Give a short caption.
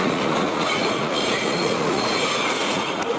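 R32 subway train running through a tunnel: a steady loud rumble and rattle of the cars, with thin high wheel squeals coming and going and a few sharp clicks over the rail joints.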